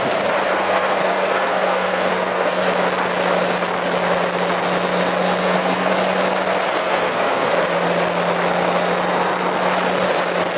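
Motorcycle riding at road speed: heavy wind rush over the camera with a steady engine drone underneath, the drone dropping slightly in pitch a little past halfway.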